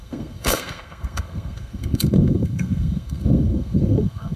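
A single shotgun shot at a trap target about half a second in, loud and sharp. Several much fainter sharp cracks follow later.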